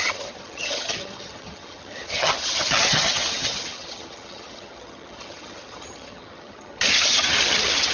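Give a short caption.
Machete blade chopping into a palm trunk.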